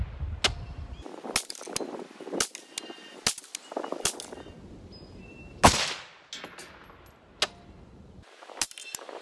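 A single rifle shot from an FMF15 piston-driven 5.56 AR-15, a sharp crack with a short echoing tail about six seconds in. Lighter sharp clicks and knocks come before and after it.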